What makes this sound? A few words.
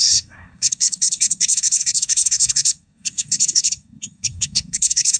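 sunbird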